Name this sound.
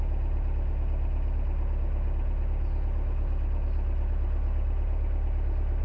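boat engine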